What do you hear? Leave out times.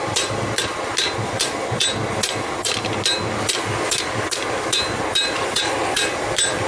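Hand hammer striking a leaf-spring steel blank on an anvil to forge a draw knife.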